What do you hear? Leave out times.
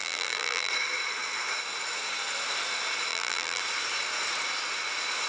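Retort crate loading machine running, with its conveyors moving glass jars: a steady hiss-like machine noise with several steady high whining tones.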